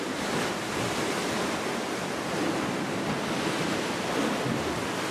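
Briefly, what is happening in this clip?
Sea waves surging and breaking against a rocky shore ledge, a steady wash of surf that swells and eases.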